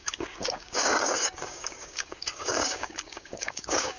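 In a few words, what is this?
noodle slurping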